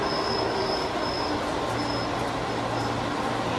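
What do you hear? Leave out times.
JR 205 series electric train running slowly along a station platform, with a steady rumble and hum and a high thin squeal from the running gear that comes and goes several times.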